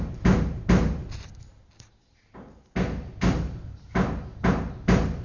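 A run of knocking thumps, about two a second, each dying away quickly. They pause for about a second around two seconds in, then go on.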